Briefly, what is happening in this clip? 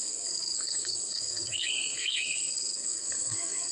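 Birds calling in a plantation over a steady high-pitched insect drone.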